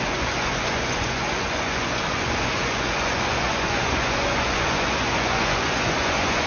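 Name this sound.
rain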